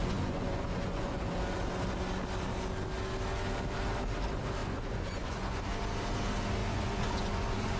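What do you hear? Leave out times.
Spec Miata's inline-four engine running at race pace.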